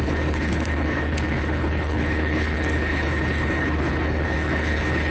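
Airliner cabin noise in flight: the jet engines and airflow make a steady, loud low drone, with a thin steady high tone above it.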